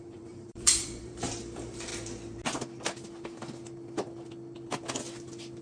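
A black cardboard shipping box being handled and opened by hand: scattered clicks, taps and scrapes of the box and its lid, the loudest about half a second in. A steady low hum runs underneath.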